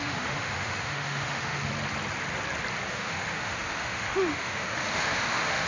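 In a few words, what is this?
fountain water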